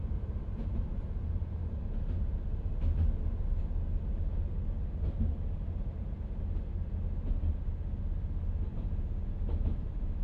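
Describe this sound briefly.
Cabin running sound of the Akechi 10 diesel railcar climbing a grade at about 40 km/h: the Nissan Diesel PE6HT03 engine drones steadily under load over wheel-on-rail rumble. A few faint clicks come from the wheels now and then.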